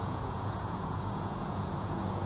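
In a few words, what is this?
insects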